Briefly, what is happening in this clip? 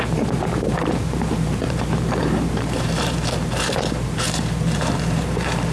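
Close-miked eating sounds of gooey toasted marshmallow.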